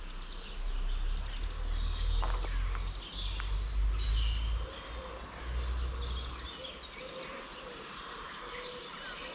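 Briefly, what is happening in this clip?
Small birds chirping and singing on and off, over a low, uneven rumble with a few faint clicks.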